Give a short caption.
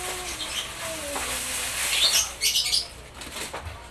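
Birds chirping in scattered short bursts.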